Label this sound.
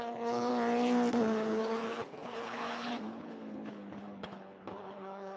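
race car engine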